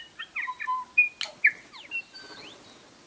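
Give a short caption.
New Zealand bellbird (korimako) singing.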